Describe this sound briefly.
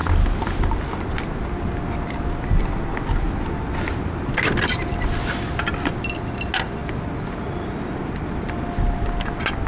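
Sheet metal and hand tools: snips and pliers cutting and bending a stainless louvered vent cap, with metal pieces and tools set down on concrete. Scattered sharp metallic clicks and jingles, irregularly spaced with pauses between.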